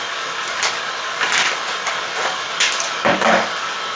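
Sachet of Easiyo yoghurt mix being handled and opened: a few short crinkles and rustles, the loudest a little over three seconds in.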